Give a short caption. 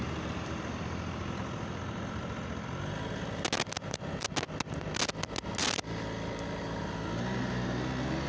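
Small motorbike engine running as the bike rides off, its pitch rising and falling with the throttle in the later part.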